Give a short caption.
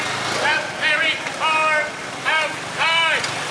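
A loud, high-pitched voice shouting in short phrases that rise and fall, one after another, over the low hum of motor scooter engines.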